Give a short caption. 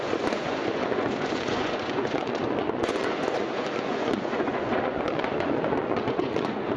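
Dense, continuous crackling and popping of many fireworks and firecrackers going off all over the surrounding town at once, merging into one unbroken din.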